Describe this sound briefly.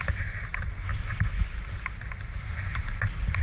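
Snowboard carving through deep powder snow: a steady rush and hiss of sprayed snow, with many short knocks and bumps and a low wind buffeting on the microphone.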